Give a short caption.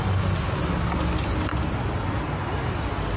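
Steady low rumble of outdoor background noise, like road traffic.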